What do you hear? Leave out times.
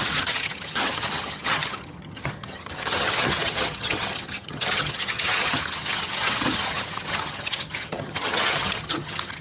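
Sealed plastic bags of Lego parts crinkling and rustling in irregular bursts as they are lifted out of a cardboard box and set down.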